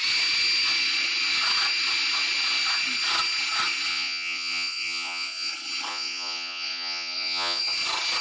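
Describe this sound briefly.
Cordless 20-volt drill spinning a wire brush at high speed against the dryer's front panel, scrubbing off old door felt and rubbery glue: a steady high motor whine with scraping.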